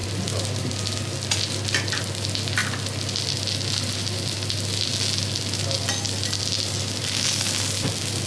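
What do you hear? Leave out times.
Wagyu steak sizzling steadily on a hot steel teppanyaki griddle, with a few light clicks of the knife and carving fork on the plate as the meat is sliced. A steady low hum runs underneath.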